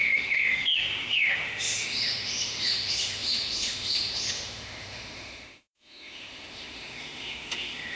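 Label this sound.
bird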